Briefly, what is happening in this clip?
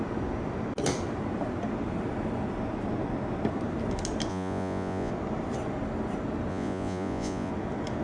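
Small hardware being handled on a carbon-fibre frame plate: a few short sharp clicks and taps as fingers fit a tiny screw and nut, over a steady background hiss.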